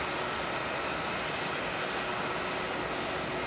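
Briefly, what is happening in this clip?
Jet engines of an Airbus A320-family airliner taxiing, a steady whine with a low hum.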